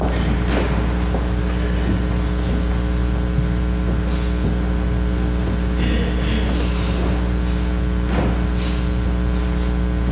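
Steady electrical mains hum in the sound system, with a few faint rustles and light knocks, including a brief rustle a little past the middle.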